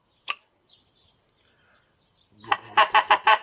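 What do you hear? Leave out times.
Short-reed greylag goose call of acrylic and Delrin, mouth-blown: two groups of short honks.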